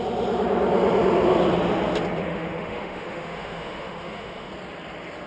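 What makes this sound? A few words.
longboard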